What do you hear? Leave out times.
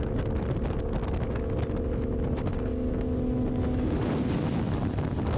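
Motorcycle on the move with heavy wind noise on the microphone. The engine holds a steady note through most of the stretch.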